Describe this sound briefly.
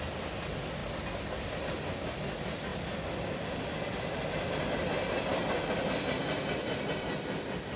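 Freight cars (tank cars, covered hoppers and boxcars) rolling past.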